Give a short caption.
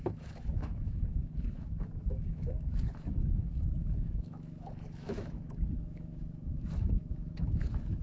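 Outrigger fishing boat's motor running steadily at sea, with wind on the microphone and scattered sharp clicks and knocks as a handline is hauled in hand over hand.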